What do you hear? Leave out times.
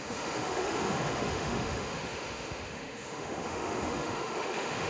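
Ocean surf.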